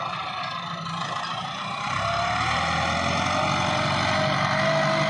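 Massey Ferguson 375 tractor's diesel engine running steadily under load while pulling a disc harrow. The engine gets louder and its whine rises slightly about two seconds in.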